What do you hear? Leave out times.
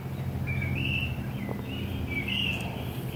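Small songbirds chirping and singing.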